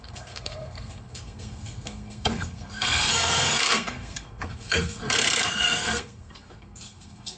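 Cordless power driver with a socket spinning a small nut onto a busbar terminal stud to secure a cable, in two short runs: one about three seconds in, the second about five and a half seconds in. Each run is a steady motor whine, with a few small clicks of handling around them.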